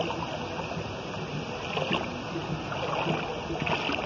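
Bare feet wading through a shallow stream: water sloshing and splashing around the steps, over the steady running of the stream.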